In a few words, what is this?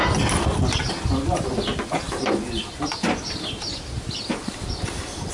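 wrench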